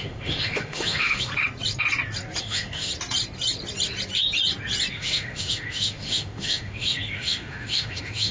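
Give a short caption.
Red-whiskered bulbul nestlings begging to be fed by a parent at the nest.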